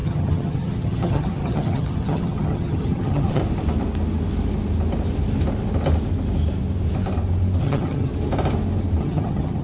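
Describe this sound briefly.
Scania K250UB city bus's diesel engine and drivetrain heard from inside the cabin while riding: a steady low drone with occasional knocks and rattles.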